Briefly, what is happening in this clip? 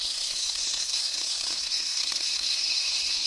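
Corded electric chainsaw running and cutting through tree wood: a high motor whine that shifts in pitch now and then as the chain bites and eases, over the hiss of the chain cutting.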